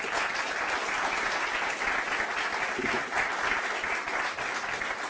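Audience applauding in a hall, a steady dense patter of many hands clapping.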